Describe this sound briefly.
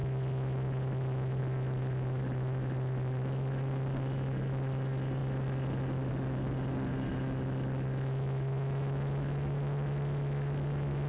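Electric motor and propeller of an RC motor glider running at steady throttle, a whine with a rush of air, heard from a camera mounted on the plane.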